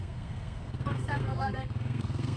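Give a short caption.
Small motorcycle engine of a Philippine tricycle running steadily with a fast even beat, heard from inside the passenger sidecar.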